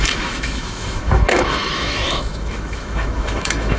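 A few short knocks and clicks of hand work with tools and metal parts, one sharper knock about one and a half seconds in.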